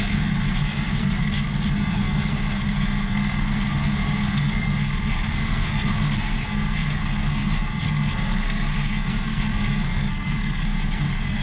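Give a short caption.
Harley-Davidson Dyna Fat Bob's V-twin engine running steadily, heard close up from a camera mounted on the motorcycle.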